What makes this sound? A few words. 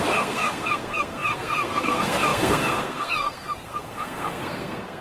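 surf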